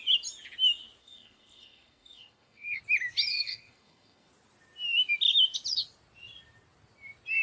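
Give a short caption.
Songbirds chirping.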